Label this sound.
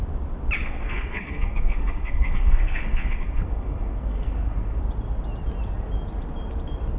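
bird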